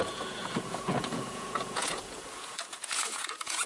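Inside a stopped car: a steady low hum with a faint whine, and a string of sharp clicks and knocks, thicker in the second half, before the sound cuts out abruptly at the end.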